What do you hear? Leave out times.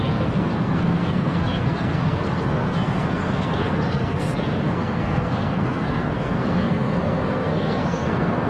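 Many short, high bird chirps and calls from a flock, scattered throughout over a steady rumble of traffic.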